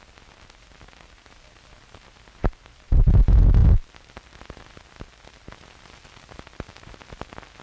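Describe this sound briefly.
16mm film soundtrack running out on leader.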